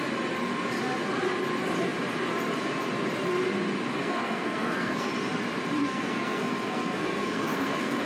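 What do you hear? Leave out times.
Washington Metro train approaching through the tunnel into an underground station: a steady rumble, with a thin steady hum throughout.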